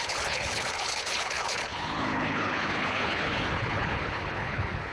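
Outdoor street ambience with a steady rushing noise, crackly at first, that swells about two and a half seconds in and then eases off.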